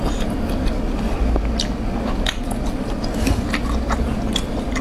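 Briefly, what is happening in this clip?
Close-miked chewing and biting of snail meat, with many small wet mouth clicks and smacks scattered throughout.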